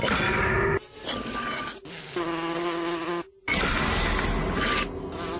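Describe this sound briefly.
Buzzing wings of a fly in flight, wavering in pitch and breaking off briefly several times.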